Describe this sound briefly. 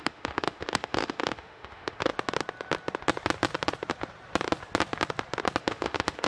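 Japanese starmine barrage of aerial firework shells bursting in rapid succession, a dense, irregular stream of sharp bangs with many overlapping at once.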